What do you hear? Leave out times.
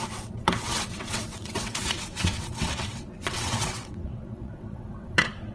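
A knife sawing through a baked scaccia's crust in a series of scraping strokes, with a few sharp clicks from the blade in between.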